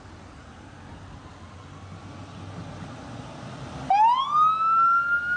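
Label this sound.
fire truck siren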